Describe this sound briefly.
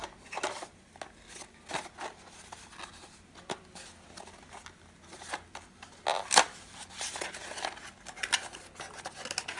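Plastic packaging and bubble wrap crinkling and cardboard box inserts being handled, with irregular sharp clicks and crackles and a few dull low thumps from handling.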